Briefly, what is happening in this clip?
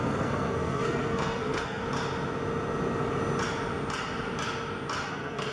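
Spinner TD 42 Triplex CNC turning centre running, its drives giving a steady mechanical hum with a whine.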